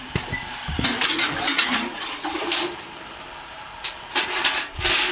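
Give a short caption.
A bucket on a wooden pole plunged and worked in the water at the bottom of a well, splashing and gurgling in irregular bursts as it fills.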